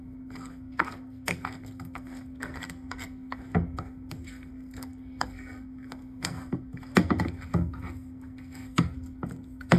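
A spoon knocking and clicking against the skillet and the snow crab shells as the crab is stirred in curry sauce: irregular sharp knocks, sometimes in quick clusters, over a steady low hum.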